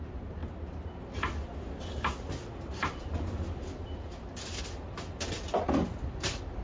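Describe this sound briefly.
Knife cutting vegetables on a wooden chopping board: scattered sharp taps of the blade on the board.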